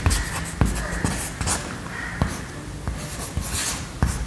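Chalk writing on a chalkboard: a quick, irregular run of short taps and scratching strokes as letters are written.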